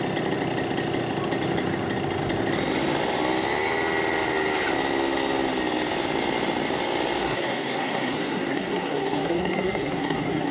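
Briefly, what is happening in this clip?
Small bike engine running hard and steadily with a buzzing note, its pitch dipping and rising a few times as the revs change.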